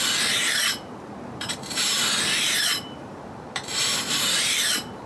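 Steel edge of a Cold Steel Viking Hand Axe scraping along a wet whetstone in three long sharpening strokes, each about a second long with short pauses between. It is a dry, rasping hiss as the stone grinds the bevel of the edge.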